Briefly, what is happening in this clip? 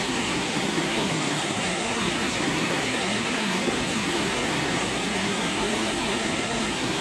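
Touchless car wash machine's high-pressure water jets: a low hiss with one short spray burst.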